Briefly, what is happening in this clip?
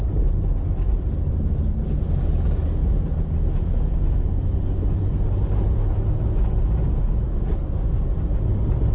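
Car engine and tyre noise heard from inside the cabin while driving, a steady low drone.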